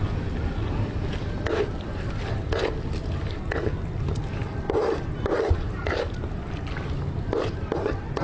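Frog pieces, soybeans and sauce being stirred in a wok: a string of short wet sloshing, scraping strokes, roughly one a second, over a steady low rumble.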